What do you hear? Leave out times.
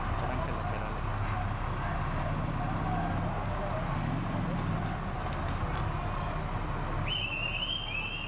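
Street crowd chatter over idling and moving emergency-vehicle engines, police trucks and an ambulance among them.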